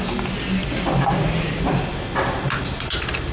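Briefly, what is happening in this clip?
Light, irregular clicks and taps, about a dozen scattered through, over a faint low background noise.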